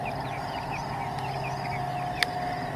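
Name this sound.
diesel locomotive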